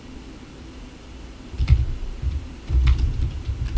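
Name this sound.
keyboard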